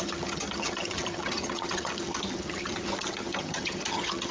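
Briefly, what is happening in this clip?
German shepherd and Russian toy terrier eating from bowls on a raised stand: irregular small clicks and crunches of chewing and of the bowls being knocked, over a steady low hum.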